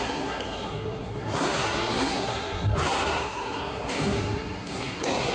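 Squash rally: a rubber squash ball cracked by rackets and hitting the court walls, about four sharp knocks a second or so apart, echoing in the court. The loudest, near the middle, is a heavier thud.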